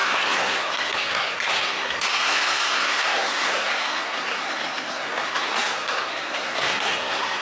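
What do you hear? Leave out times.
Ice hockey game sounds in a rink: indistinct voices of players and spectators with many short sharp clacks and knocks of sticks, puck and skates on the ice.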